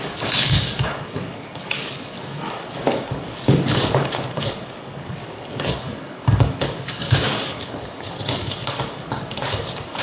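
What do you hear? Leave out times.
Green origami paper being folded and creased by hand: irregular soft rustles and short crackles as the folds are pressed down.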